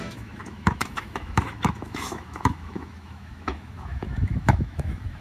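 Basketball bouncing on an asphalt driveway: a string of sharp, irregularly spaced slaps, roughly one or two a second.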